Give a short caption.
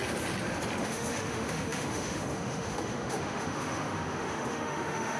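KTM-28 (71-628-01) low-floor tram running in along the rails and drawing up at a stop: a steady, continuous rumble of wheels and running gear.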